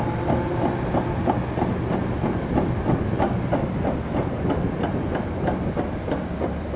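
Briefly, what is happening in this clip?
Kobelco SK380XDLC-10 crawler excavator's steel tracks clanking in a fast, even clatter over its running diesel engine.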